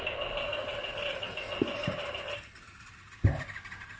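A small electric RC toy motor whines steadily and stops about two and a half seconds in. A knock follows about a second later, then a higher-pitched motor whine starts near the end.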